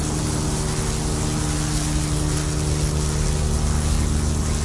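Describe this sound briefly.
A steady, low engine drone.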